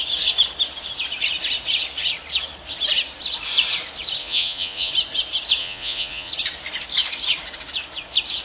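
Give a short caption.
A feeding flock of quail giving a continuous chatter of many short, high chips and soft clucking contact calls.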